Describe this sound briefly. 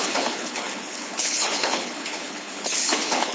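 Flow packing machine with a counting feeder running.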